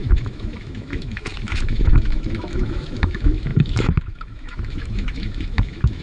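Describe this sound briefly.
Underwater recording near scuba divers: bubbling and gurgling from a diver's exhaled air, with many irregular clicks and knocks.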